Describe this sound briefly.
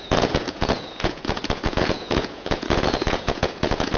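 Firecrackers and fireworks going off in rapid series.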